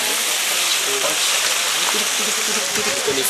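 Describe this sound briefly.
A steady hiss, with faint voices of people talking in the background.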